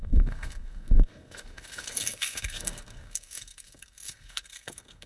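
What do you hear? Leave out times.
Getting into a car: rumbling handling and wind noise.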